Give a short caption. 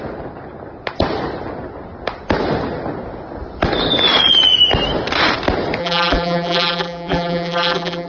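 A 49-shot firework cake firing.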